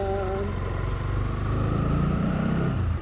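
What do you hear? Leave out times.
Single-cylinder Bajaj motorcycle engine running at low road speed.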